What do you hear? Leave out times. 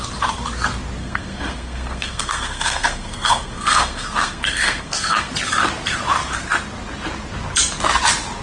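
Biting and crunching through hard coloured ice: a dense run of sharp cracks and crunching chews, close to the microphone.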